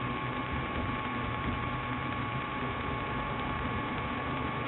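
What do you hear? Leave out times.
Steady electrical hum and hiss from a police car's dash-camera audio, with several fixed whining tones. A low drone underneath.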